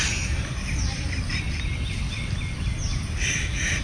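Birds chirping over a steady low rumble: a quick run of short chirps a little over a second in, then a louder burst of calls past three seconds.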